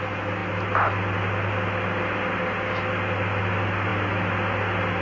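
Steady hiss with a low, even hum underneath, and a brief faint blip about a second in.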